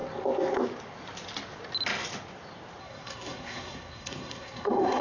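A short pause filled with a few small clicks and handling noises, the sharpest one under a second in. A voice starts speaking near the end.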